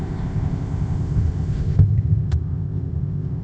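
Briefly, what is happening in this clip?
Car cabin rumble and road noise from the tyres while driving a narrow road.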